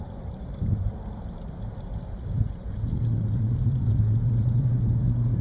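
Outboard motor on a fishing boat idling, a steady low hum that grows louder about two and a half seconds in.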